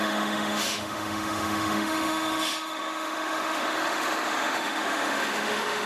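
Electric pressure washer running steadily, its motor humming under the hiss of the water jet sprayed into a split aircon's indoor unit, with two short louder surges of spray.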